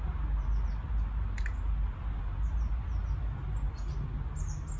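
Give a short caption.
Low rumble of wind on the microphone with faint high bird chirps.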